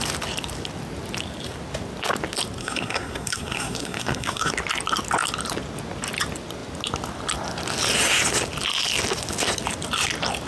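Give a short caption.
Close-miked crunching and chewing of crispy deep-fried snacks: many sharp, crackly crunches as the fried coating is bitten and chewed.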